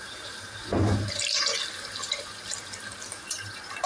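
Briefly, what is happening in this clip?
Water poured from a cup down the side of an aluminium pot of simmering stew base.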